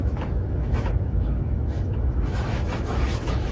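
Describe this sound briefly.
Gloved fingers rubbing and smearing acrylic paint across a canvas on an easel: faint, irregular swishing strokes.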